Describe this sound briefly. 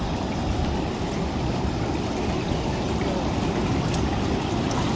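Steady rush of river water spilling over a low concrete weir.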